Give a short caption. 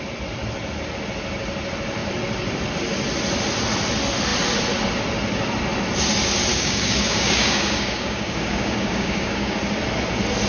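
A high-pressure water jet sprays a car's body with a steady hiss.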